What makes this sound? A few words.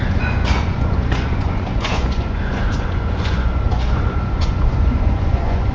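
footsteps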